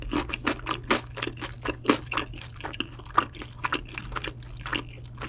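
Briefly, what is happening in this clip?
Close-miked chewing and crunching of shrimp pizza with a crisp crust, with wet mouth sounds and bites throughout.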